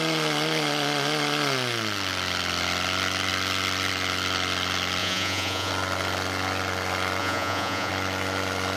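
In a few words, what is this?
fire pump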